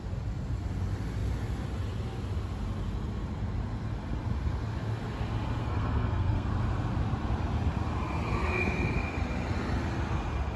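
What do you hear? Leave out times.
Road traffic passing on a multi-lane boulevard: car engines and tyre noise over a steady low rumble that grows gradually louder.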